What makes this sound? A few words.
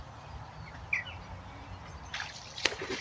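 bird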